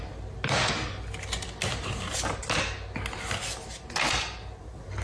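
Paper bills and cash envelopes being handled: several sharp rustles and taps spread a second or so apart, the loudest a little under half a second in.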